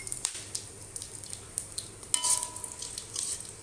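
Whole garam masala and cumin seeds sizzling and crackling in hot mustard oil in a metal karahi, with a brief louder metallic scrape of the spatula against the pan a little past halfway.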